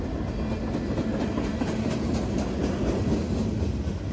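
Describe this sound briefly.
Freight cars of a Norfolk Southern mixed freight train rolling past.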